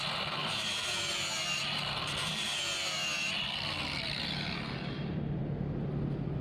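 DeWalt 20V cordless angle grinder with a sanding disc grinding the steel plate of a wood stove around a crack, its whine wavering in pitch as the disc bears on the metal. It stops about four and a half seconds in.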